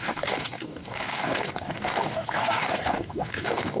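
Muddy, foamy water sloshing and splashing in a basin as a hand swishes and scrubs a toy fire truck under the surface, in uneven surges.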